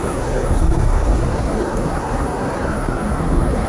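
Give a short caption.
Blizzard wind blowing in gusts.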